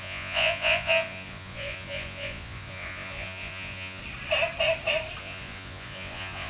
青蛙ㄚ 婆的家, Puli Township - Frog calls
Frog calls
Binaural recordings
Sony PCM D100+ Soundman OKM II